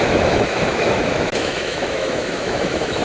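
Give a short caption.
Water rushing and splashing along the hull of a sailboat heeled under sail, with wind buffeting the microphone.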